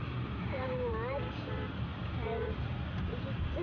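Low, steady rumble of engine and road noise inside a moving car's cabin, with short bits of a child's voice over it.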